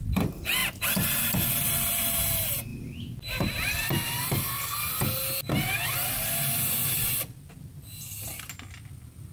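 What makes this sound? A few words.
cordless drill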